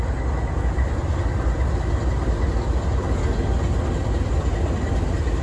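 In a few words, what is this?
freight locomotive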